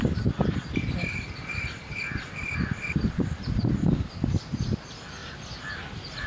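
Insects and birds chirping: a steady high buzz lasting about two seconds and short chirps repeating throughout. Underneath are low knocks and rustles close to the microphone, loudest around three and a half seconds in.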